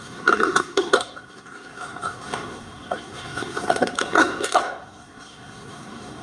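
Two bursts of sharp clicks and clatter from a plastic measuring cup and containers being handled, about half a second in and again around three and a half to four and a half seconds in.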